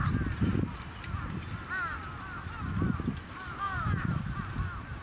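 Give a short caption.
Several crows cawing over and over, their calls overlapping.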